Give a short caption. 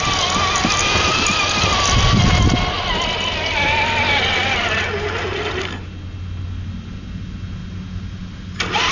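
Traxxas TRX-4 RC crawler on Deep Terrain Traxx track units, its electric motor and drivetrain whining and rising and falling in pitch with the throttle, along with a couple of low thumps.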